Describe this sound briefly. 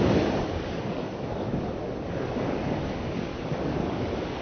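Scuba diver breathing underwater through a regulator.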